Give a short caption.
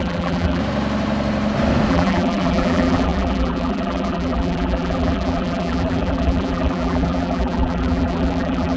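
Engine of a 1951 International truck running steadily at idle.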